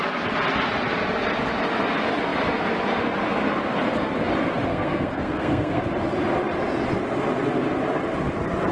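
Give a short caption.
Jet engines of the Snowbirds' nine CT-114 Tutor formation passing overhead.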